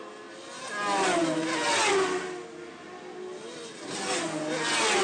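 Road-racing motorcycles passing at full speed in two bunches about three seconds apart, several engines at once, each engine note falling in pitch as the bikes go by.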